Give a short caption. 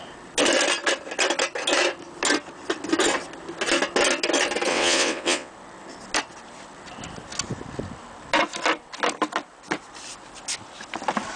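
An old wooden gramophone cabinet being handled: irregular clusters of clicks, knocks and rattles as its wooden case and metal fittings are moved and touched, with short quieter gaps between.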